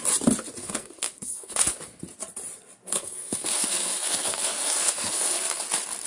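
Plastic packing bag crinkling and rustling as it is handled and pulled open inside a cardboard box: scattered crackles at first, turning to continuous crinkling about halfway through.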